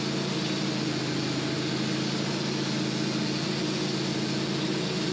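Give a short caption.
Sawmill engine running steadily under load as the mill cuts through a large white oak log squared into a beam.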